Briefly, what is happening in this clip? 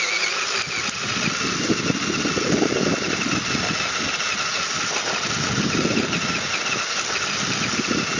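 Whine of an HPI RC crawler's electric motor and gearbox, a steady high pitch that wavers a little as the throttle changes, under irregular rumbling surges.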